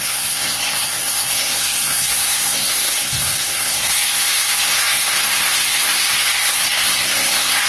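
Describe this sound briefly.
Ground spice paste sizzling loudly in hot oil in a frying pan as it is stirred with a spatula.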